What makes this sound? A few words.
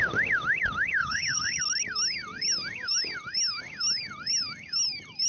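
car alarm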